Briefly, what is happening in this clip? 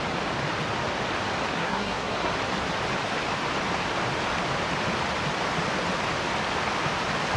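Small creek cascading down a rocky channel: a steady rush of tumbling water.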